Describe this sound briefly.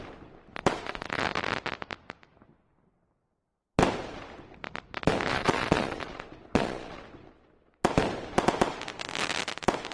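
Aerial fireworks display: volleys of shell bursts one after another, each trailing off in crackle.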